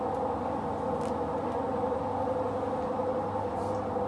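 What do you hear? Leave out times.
Steady mechanical hum, even in level throughout.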